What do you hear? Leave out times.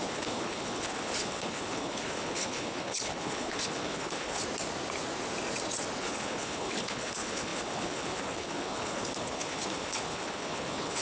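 Small scissors snipping folded strips of paper into small pieces: faint, crisp snips that come irregularly, sometimes several in quick succession.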